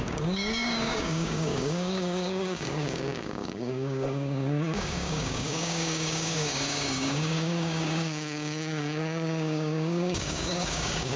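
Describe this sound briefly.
Rally car engines at high revs on a gravel stage, the revs climbing and dropping again and again as the cars change gear and pass by.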